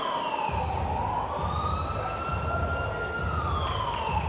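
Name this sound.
siren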